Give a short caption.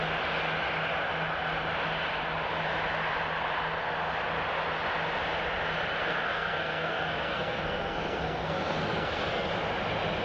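Boeing 737-800's two CFM56-7B27 turbofan engines running at taxi power as the jet rolls onto the runway: a steady jet rush with a low, even hum under it.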